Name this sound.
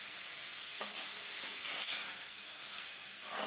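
frying pan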